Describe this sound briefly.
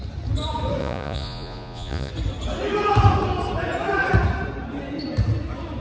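A basketball being dribbled and bouncing on a sports-hall floor, with running footsteps and players calling out, all echoing in a large hall.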